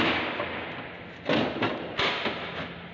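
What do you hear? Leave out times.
A run of sharp clicks, clanks and scraping rattles of hard parts being handled in a truck's engine bay, over a low steady hum.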